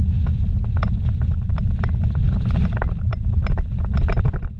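Car driving fast on a rough dirt road, heard from inside the cabin: a steady low rumble of tyres and engine with frequent sharp clicks and rattles from the road surface.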